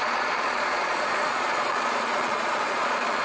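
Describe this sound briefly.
DeWalt jobsite table saw switched on, running at full speed while a small wooden block is cut off.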